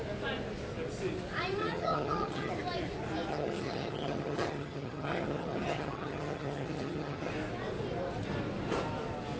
neoscenes: LAX Terminal 1 Gate 10
CA, USA, 15 June 2011